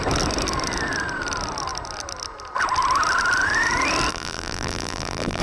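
Brushless electric motor (3650-size, 3300kv) of an RC car whining over steady road noise from the tyres, heard from a camera riding on the car. The whine falls and fades as the car eases off the throttle for about three seconds, then cuts back in suddenly and rises sharply as the throttle is opened again. The loose camera buttons rattle throughout.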